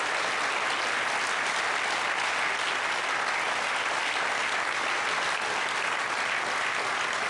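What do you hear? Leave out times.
An indoor crowd applauding steadily, a dense even clapping.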